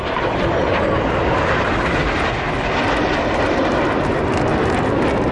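Jet engines of several BAE Hawk trainers flying past in formation, a steady loud rushing noise with no pitch change. A brief sharp click about a third of half a second in.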